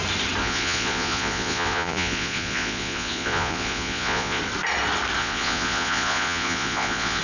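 Oil for a dal tadka sizzling steadily in a metal kadai while a metal ladle stirs and scrapes the pan. There are a few light clinks of ladle on pan, and a sharper clink about four and a half seconds in.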